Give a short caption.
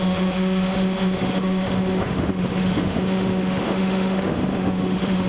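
Electric motors and propellers of a small multirotor camera drone, recorded from on board: a steady buzzing hum that wavers slightly in pitch, with wind rushing over the microphone.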